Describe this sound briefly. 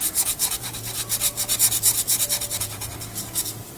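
Felt-tip marker rubbing back and forth on paper, colouring in a large area.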